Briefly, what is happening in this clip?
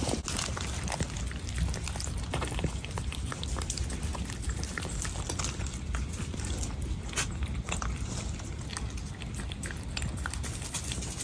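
Red foxes chewing and crunching their food: faint, irregular crunches and clicks, with a few sharper ones.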